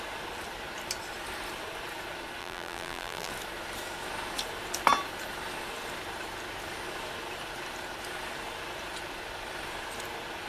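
A single sharp metallic clink of tableware about four and a half seconds in, ringing briefly, over a steady background hiss.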